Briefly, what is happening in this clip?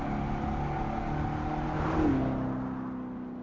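Dodge Charger Daytona EV's Fratzonic Chambered Exhaust, a speaker-made muscle-car exhaust note.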